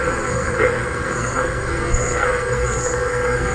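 Tractor engine running steadily as it pulls a forage harvester through a maize field, heard fairly faint, with a short high chirp repeating about twice a second and a couple of light knocks.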